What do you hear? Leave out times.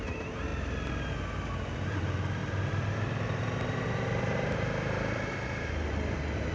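Motorcycle engine running under way, its pitch rising and falling as the rider throttles and shifts, over steady wind and road noise.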